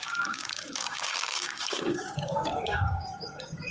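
Plastic-and-foil lollipop wrapper crinkling and crackling as it is pulled open by hand, densest in the first two seconds, then quieter.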